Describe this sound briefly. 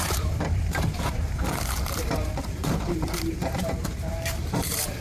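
A knife chopping and shaving at a young coconut's husk.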